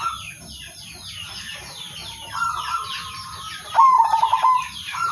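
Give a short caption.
Male zebra dove cooing.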